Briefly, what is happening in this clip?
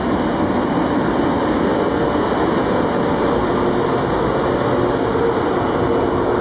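FS E633 'Tigre' electric locomotive hauling a disabled Trenord MDVC train slowly past.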